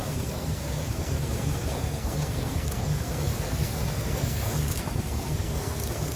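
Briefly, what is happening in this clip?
A fishing boat's engine running steadily under wind buffeting the microphone.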